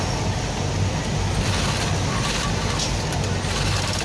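Dürkopp 697 industrial sewing machine stitching in short bursts, the longest near the end, over a steady low hum.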